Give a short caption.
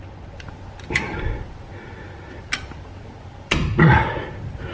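Locking pliers clamped on a corroded, partly rounded-off brake caliper bolt, clicking, clanking and scraping as they are worked against the bolt that won't break free.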